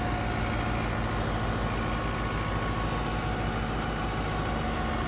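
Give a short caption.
New Holland Fiat 640 tractor's diesel engine running steadily at working speed, driving a Dogar wheat thresher as wheat is fed into it. A steady whine of a few high tones sits over the engine's rumble.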